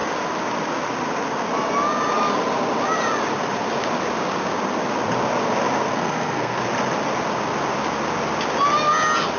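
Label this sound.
child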